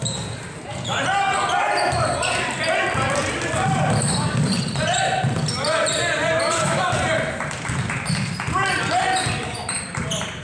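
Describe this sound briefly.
A basketball dribbling and bouncing on a hardwood gym floor during play, under voices calling and shouting that echo around the gym.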